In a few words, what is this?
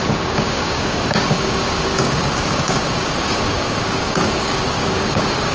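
laptop keyboard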